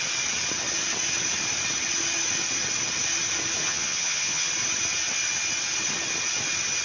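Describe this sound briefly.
Hilti rig-mounted diamond core drill running steadily as its core bit cuts down into a wet concrete floor, a loud high-pitched motor whine with a lower hum coming and going beneath it.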